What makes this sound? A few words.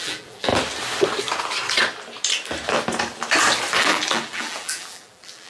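packaging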